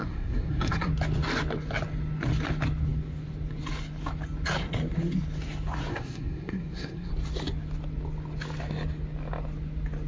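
Cardboard packaging being handled: a white box slid out of its cardboard sleeve and opened, with scraping, rustling and sharp taps, loudest about one and a half to two and a half seconds in and quieter after the box is open.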